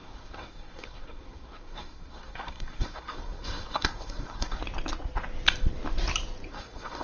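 Close-miked chewing and crunching of a mouthful of food, a run of short, irregular crisp clicks.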